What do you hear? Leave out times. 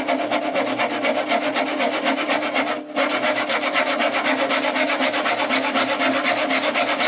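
Hand saw cutting through plywood with quick, steady back-and-forth strokes.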